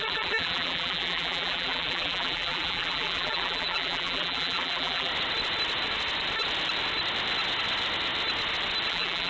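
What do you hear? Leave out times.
Loud, steady static hiss with no speech or other sound heard through it.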